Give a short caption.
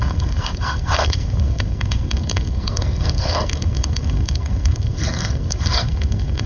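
A kitchen knife scrapes and cuts through soft mashed-potato dough on a floured board.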